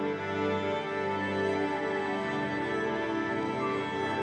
"Le Solar" - La Comète - St-Etienne
Orchestre du Conservatoire Régional de St-Etienne
Extrait du concert.
ZOOM F3 + AudioTechnica BP 4025